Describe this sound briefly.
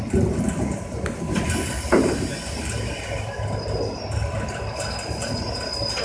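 Inside a moving Korail Line 1 resistance-controlled electric train car (the 1x70 set): running noise and wheels on rail.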